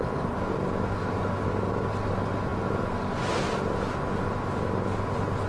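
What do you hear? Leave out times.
Black house cat purring steadily while being petted, a sign it is relaxed and content.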